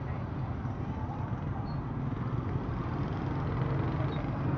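Motorbike and scooter engines running past close by in a busy street, under a steady din of traffic and crowd, growing a little louder toward the end.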